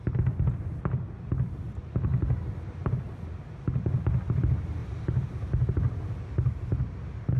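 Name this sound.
fireworks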